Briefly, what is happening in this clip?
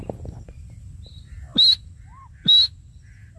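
Grey francolin calling.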